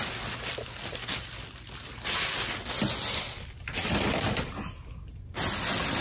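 Rustling and crinkling as shopping items are handled, with one sharp knock a little past four seconds in.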